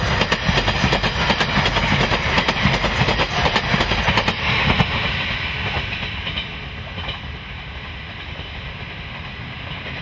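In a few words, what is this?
train horn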